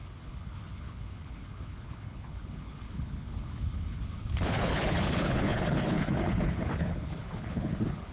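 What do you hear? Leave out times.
Steady rain.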